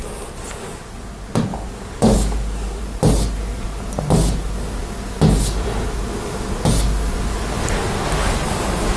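Six soft knocks or taps, irregularly about a second apart, over a faint low hum.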